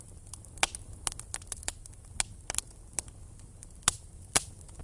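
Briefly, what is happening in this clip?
Small campfire of sticks crackling, with irregular sharp pops, a few of them loud, over a low steady rumble.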